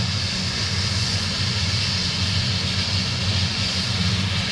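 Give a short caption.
Twin turboprop engines of a Jetstream 41 running steadily as the airliner taxis after landing.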